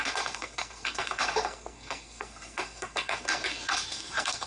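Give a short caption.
Hands handling a heat gun and other tools: irregular clicks, taps and rustles. The heat gun is not yet running.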